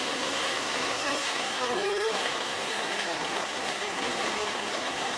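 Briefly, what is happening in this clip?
Yamaha YZF-R1 (RN22) crossplane inline-four engine accelerating hard through the gears, heard onboard over rushing wind.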